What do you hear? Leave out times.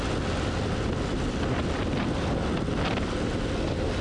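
Motorcycle riding at a steady cruising speed: the engine running evenly under a heavy rush of wind on the microphone.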